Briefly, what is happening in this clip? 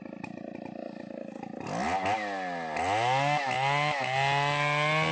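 Stihl chainsaw running as it cuts a merbau log.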